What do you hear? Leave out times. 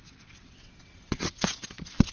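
Handling noise on a phone's microphone: quiet, with a faint steady hum and a few soft clicks.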